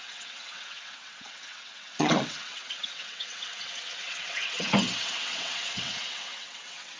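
Pork belly sizzling in a hot wok as rice cooking wine is poured in, the sizzle growing stronger about halfway through. Two sharp knocks, about 1.5 and 4.5 seconds in, are the loudest sounds.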